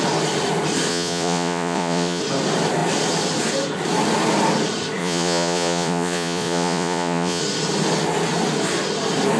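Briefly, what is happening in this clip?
Flatbed inkjet printer printing on a wood board.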